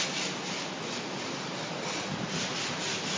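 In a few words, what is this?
scraping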